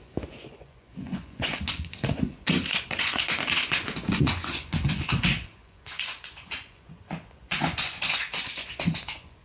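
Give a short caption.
Kitten batting and pouncing on a wrapped candy on a quilted cloth mat: rustling and crinkling of the wrapper and cloth with light paw scuffles, in bursts separated by short pauses.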